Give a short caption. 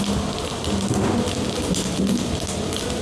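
Hot food sizzling and crackling steadily.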